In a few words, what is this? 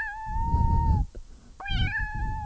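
kitten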